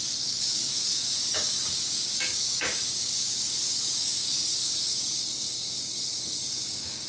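Eastern diamondback rattlesnake rattling its tail in a defensive warning: a steady high buzz that eases off about seven seconds in. A few light knocks come in the first half.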